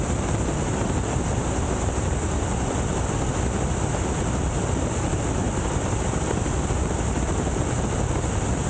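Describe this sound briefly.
Boeing Stearman biplane's radial engine running steadily at about 2,300 rpm in cruise flight, mixed with the rush of the airflow in the open cockpit.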